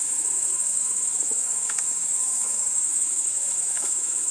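Steady, high-pitched chorus of insects shrilling without a break, with a few faint clicks.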